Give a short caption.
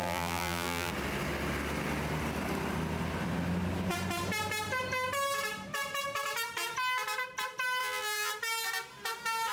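Indonesian tour buses' telolet basuri horns playing quick multi-note tunes, the notes stepping up and down in several bursts.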